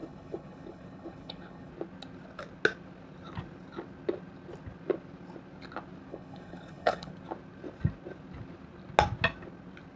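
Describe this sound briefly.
Fired clay being bitten and chewed: a terracotta gulak (clay piggy bank) coated in red clay paste, cracking and crunching between the teeth.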